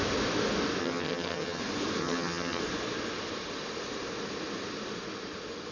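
PKP Intercity passenger coaches rolling past along the platform: a steady rushing wheel-and-rail noise that fades gradually throughout.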